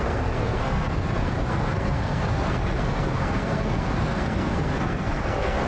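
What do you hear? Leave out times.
Steady wind rushing and buffeting on the microphone of the camera riding on a radio-controlled flying wing in flight, heavy in the low end, in gusty wind.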